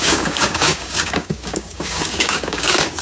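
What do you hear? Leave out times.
Cardboard shipping box being opened by hand: the flaps are pulled back and scraped, with rustling and crinkling in irregular bursts.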